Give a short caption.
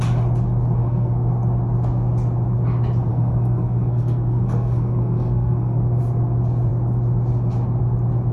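Classroom room tone: a steady low hum, with a few faint short clicks and taps scattered through it.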